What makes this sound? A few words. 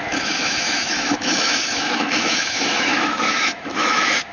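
wood lathe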